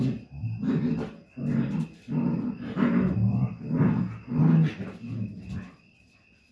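Dogs growling in a play-fight between a mother dog and her puppies: a run of short, rough growls about every half second to a second, stopping about five and a half seconds in.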